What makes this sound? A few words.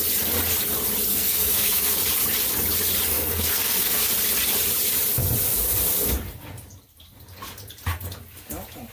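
water tap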